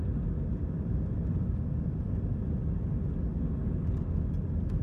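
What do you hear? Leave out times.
Cabin noise of an Airbus A319 on its takeoff roll and climb-out: the jet engines at takeoff thrust make a loud, steady, low-heavy rumble.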